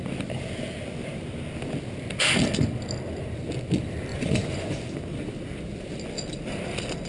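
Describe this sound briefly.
Handling noise from a body-worn camera rubbing and knocking against a leather saddle and a jacket: scattered clicks and rustles over a steady low hiss.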